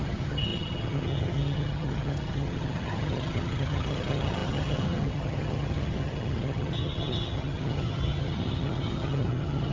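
Busy downtown street traffic: a steady din of passing cars, vans and motorcycle tricycles.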